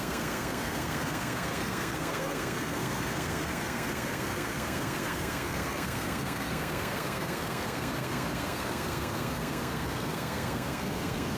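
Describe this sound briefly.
Steady rushing of a stream cascading over rocks into a pool.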